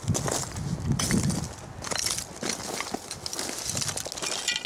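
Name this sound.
footsteps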